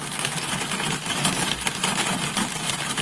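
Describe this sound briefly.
Rain falling on a car, a steady dense patter of drops with sharper individual drop hits now and then.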